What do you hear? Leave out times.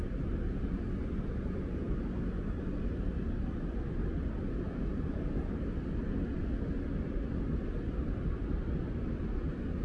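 Subway train running.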